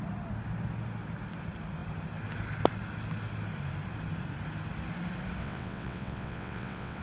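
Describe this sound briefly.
Steady rumble of city traffic on wet streets, with the engine and tyre noise of passing vehicles.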